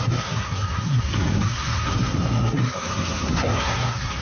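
Rough-weather noise aboard a fishing boat at sea: wind, rain and waves against the hull over a low rumble, with a couple of sharp knocks.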